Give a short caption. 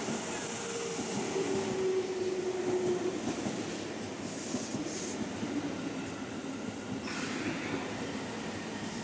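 JR East 651-series electric limited-express train running in along the platform and braking to a stop.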